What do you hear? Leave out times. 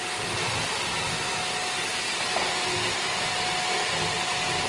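Canister vacuum cleaner running steadily as its floor nozzle is pushed over a rug: an even rushing hiss with a thin whistle that comes and goes.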